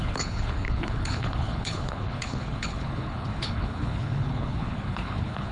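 Baseballs popping into leather gloves during infield throwing: a scattering of sharp pops at irregular intervals, some near and some fainter, the loudest about half a second in and again near the end, over a steady low rumble.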